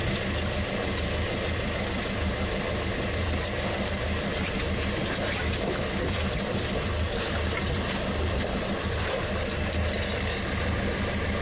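Small fishing boat's inboard engine idling, a steady low hum that runs evenly, with a few faint clicks over it.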